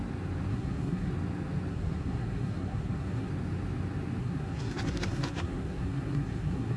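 Room air conditioner running with a steady hum and hiss. A brief burst of crackling clicks comes about four and a half seconds in, with a couple of faint ticks after it.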